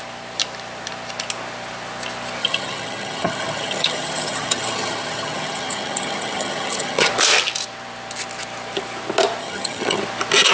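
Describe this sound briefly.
Small metal hardware (screws, nuts and springs) clicking and clinking against a plastic extruder body and the bench as it is handled and fitted by hand.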